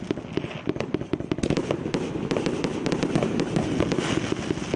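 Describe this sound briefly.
A 222-shot combination firework cake (0.8 to 1.5 inch tubes) firing in a rapid, unbroken barrage of launch shots and aerial bursts.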